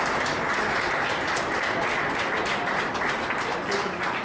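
Audience applauding: many hands clapping together in a dense patter that eases off near the end.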